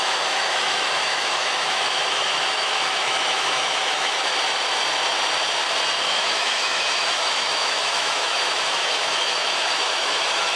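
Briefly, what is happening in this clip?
Triton TA235CSL circular saw running and cutting through wood, a steady motor whine over the sawing noise.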